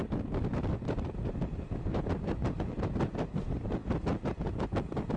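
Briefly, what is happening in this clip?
Passenger train running on the Ofoten Line, heard from inside the carriage: a steady low rumble from the wheels on the track, with fast, uneven clicking throughout.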